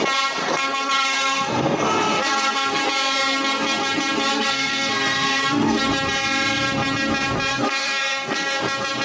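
Truck air horns sounding in long, loud chords, changing pitch a few times.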